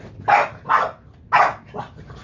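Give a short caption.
A small dog barking over and over at a remote-control toy car.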